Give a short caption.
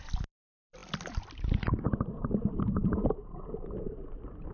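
A three-week-old puppy paddling in a swimming pool: light splashing and sloshing water.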